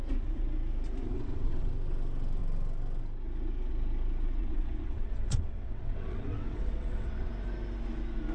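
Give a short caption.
John Deere tractor's diesel engine running steadily, heard from inside the cab.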